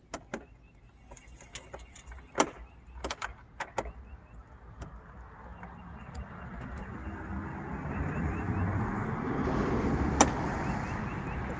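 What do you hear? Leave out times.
Scattered clicks and taps of metal mounting hardware being handled against vinyl siding while a solar street light's bracket is fitted by hand.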